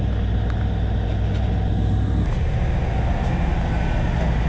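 Fishing boat's engine running steadily, a low drone heard on the working deck; its tone shifts slightly about two and a half seconds in.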